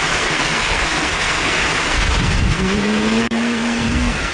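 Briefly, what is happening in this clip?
Steady rushing noise of water flowing in a small irrigation ditch.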